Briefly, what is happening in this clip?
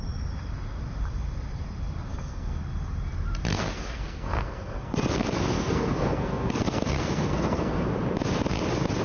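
A 30 mm consumer fireworks compound cake firing rapid salvos.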